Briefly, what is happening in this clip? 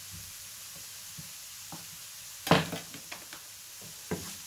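Diced beetroot sizzling steadily in a non-stick frying pan, stirred with a wooden spoon that knocks against the pan many times.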